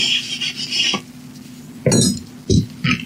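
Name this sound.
brush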